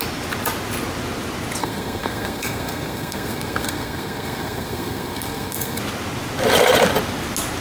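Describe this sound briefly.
Scattered light clicks and taps of 16-gauge solid copper wire and a hand tool against the plastic and screw terminals of a push-button control box as the wire is fitted.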